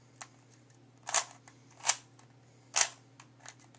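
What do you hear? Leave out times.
Plastic Rubik's Cube layers being turned fast by hand during a timed solve.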